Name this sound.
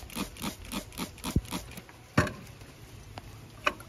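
spray bottle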